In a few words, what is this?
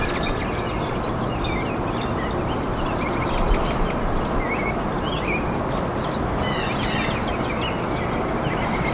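birds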